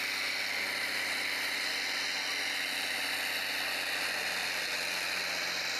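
Farm tractor's diesel engine running hard at a steady pitch under load as it drags a weight-transfer pulling sled, with no change in revs.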